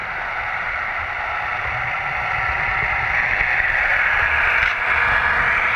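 OO gauge model diesel train fitted with a DCC sound chip, running past at speed: its engine sound from the onboard speaker, together with its running noise, a steady hiss that grows louder as it comes close and passes about four and a half seconds in.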